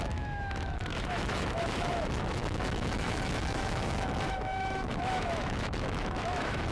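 Strong wind buffeting the microphone with a heavy rumble. Over it, voices whoop and hold long cheering calls, some drawn out for a second or more.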